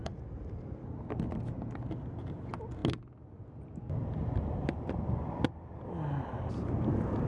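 Hand work on plastic car-body trim: scattered sharp clicks and knocks as a clip and lip pieces are fitted, over a steady outdoor noise. The sound drops away abruptly twice.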